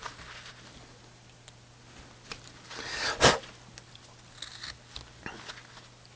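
Carving knife cutting into basswood, a scatter of faint, short crunchy scrapes and clicks as the blade slices the wood fibres.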